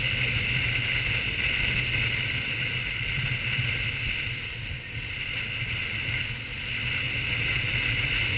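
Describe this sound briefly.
BMW R1200GS flat-twin motorcycle riding on the open road.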